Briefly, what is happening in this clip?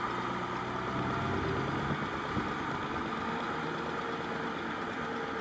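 Kubota M6040SU tractor's diesel engine running steadily as it drives a rear rotary tiller through a flooded rice paddy.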